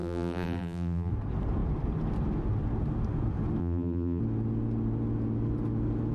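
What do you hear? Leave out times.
Turbocharged RB25 2.5-litre straight-six in an S13 Silvia, heard from inside the cabin.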